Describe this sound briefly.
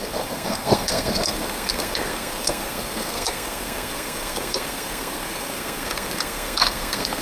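Irregular light metallic clicks and taps of a screwdriver and wrench working at a screw in a distributor's breaker plate.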